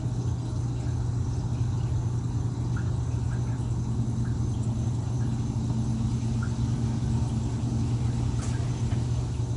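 A steady low hum of background machinery. A fainter higher tone joins about four seconds in and fades near the end, and a few faint short ticks are scattered through.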